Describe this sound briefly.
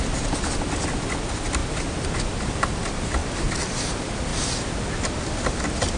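Cardboard box scraping and rustling in short, scattered bursts, a handful of times with quiet stretches between, as the box is moved against.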